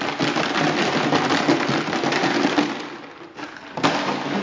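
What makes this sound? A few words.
rattle jug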